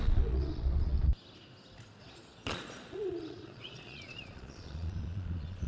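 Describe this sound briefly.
BMX bike being ridden.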